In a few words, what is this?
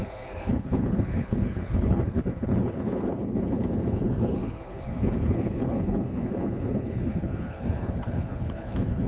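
model plane engine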